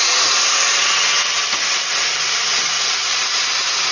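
Angle grinder grinding the edge of a steel axle truss plate, trimming metal off for fit: a loud, steady grinding hiss of the disc on steel. Its motor whine rises briefly as it comes up to speed at the start.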